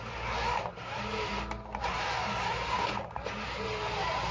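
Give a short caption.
Electric drive motors and gearbox of a toy RC wheel loader whining in short stop-start runs, cutting out and starting again many times, the pitch shifting as the throttle changes.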